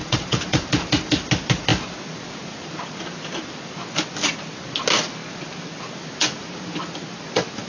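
A paintbrush dabbing paint through stencils held on a board journal page: a fast run of dry taps, about six a second, that stops about one and a half seconds in. After that come a few scattered clicks and taps as the stencils are handled.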